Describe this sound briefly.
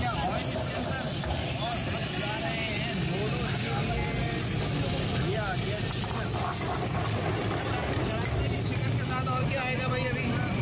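High-pressure gas wok burner burning with a loud, steady rush under voices of people around the stall.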